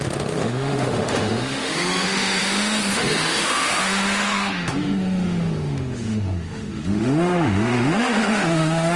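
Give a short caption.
Rally cars, Mitsubishi Lancer Evolutions among them, driven hard along a stage one after another. Their turbocharged four-cylinder engines rev up and drop back repeatedly through gear changes, the pitch climbing and falling many times.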